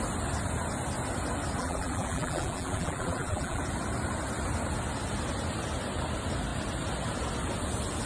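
Floodwater from a full reservoir pouring over a small dam's concrete spillway and churning into whitewater below: a steady rush of water.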